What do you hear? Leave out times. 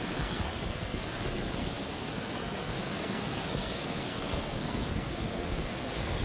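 Whitewater rapids rushing steadily all around a kayak, loud and close, with wind and spray buffeting the microphone.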